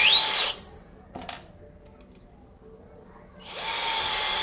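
Ingco cordless drill driving screws into a wooden block in two short runs with a steady motor whine. A loud high squeal rising in pitch comes during the first run, the loudest sound here, and there is a short click between the runs.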